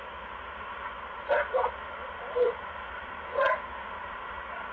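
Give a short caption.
A series of about twenty short, pitched animal calls, sometimes in quick runs, over a steady hiss and hum.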